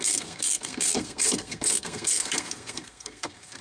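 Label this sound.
screwdriver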